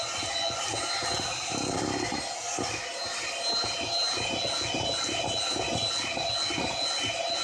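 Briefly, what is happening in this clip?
Handheld electric mixer running steadily with a high whine as its beaters whir through strawberry cake batter in a plastic bowl, with occasional low thumps a few times along the way.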